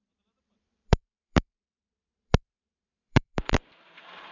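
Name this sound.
intercom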